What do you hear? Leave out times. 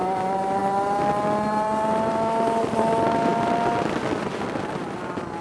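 Historic 100cc two-stroke kart engine heard onboard at racing speed, its buzzing note climbing as it revs out along the straights and dropping back for the corners.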